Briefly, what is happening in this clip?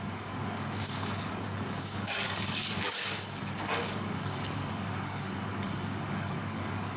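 Food being handled and eaten at a dining table.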